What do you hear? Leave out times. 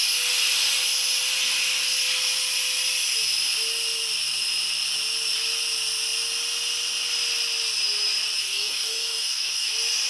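Angle grinder with a wire cup brush running and scrubbing rust off cast iron: a steady motor whine with a scratchy hiss, the pitch dipping briefly several times as the brush is pressed into the metal.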